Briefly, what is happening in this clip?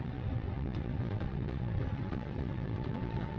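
Steady low road and engine rumble inside the cabin of a small manual car driving on a wet road, with a faint held whine that creeps slightly up in pitch. Scattered light ticks come at irregular moments, fitting raindrops striking the car.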